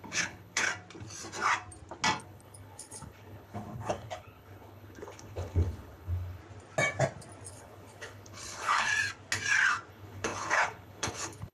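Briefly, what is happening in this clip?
Steel ladle scraping and stirring around a metal kadai of thin masala gravy, in irregular bunches of short scrapes with pauses between.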